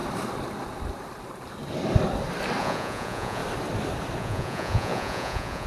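Sea waves washing against a rocky shore, with wind gusting on the microphone; the wash swells about one and a half seconds in.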